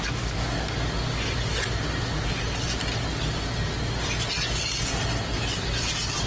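Cardstock paper being handled while glue is run along the back of a cut paper piece from a squeeze bottle: a few faint, short rustles and rubs over a steady low hum.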